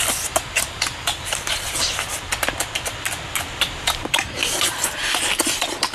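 Close-up eating sounds: wet chewing, mouth smacking and meat tearing as chili-coated roasted ribs are bitten into, many irregular quick clicks. Near the end someone hums a short 'mm-hmm' of enjoyment.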